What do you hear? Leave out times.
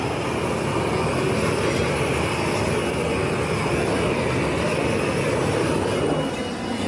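Gas torch flame blowing into an open sand mould, drying the mould cavity before casting: a steady rushing noise.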